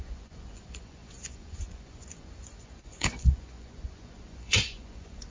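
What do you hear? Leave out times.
A few faint clicks and taps of small metal starter-motor parts being handled, as the battery post and its washers are worked out of the brush holder plate.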